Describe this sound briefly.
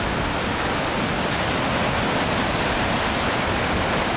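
Heavy sea surf breaking and washing against rocks: a steady, continuous rush of water noise with no single crash standing out.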